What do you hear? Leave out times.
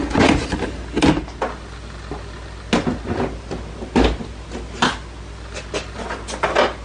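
Hard plastic incubator parts being handled and set into a styrofoam base: a series of irregular clicks and knocks.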